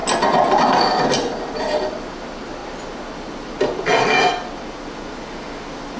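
Metal clinking and scraping as a katana's tsuba is worked loose and slid along the sword's tang, in two bursts: one about two seconds long at the start and a shorter one about three and a half seconds in.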